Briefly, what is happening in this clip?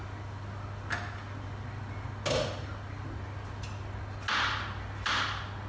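Cookware and kitchen utensils knocking and clinking as a pot lid and tools are handled: about seven sharp strikes at uneven intervals, each ringing briefly.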